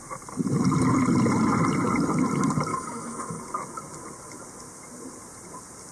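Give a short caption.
Scuba diver's regulator breathing underwater.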